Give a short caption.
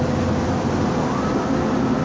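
Inside the cabin of a moving MAN Lion's Classic city bus: its MAN E2876 CNG engine and ZF Ecomat 6HP504C automatic gearbox running steadily under way.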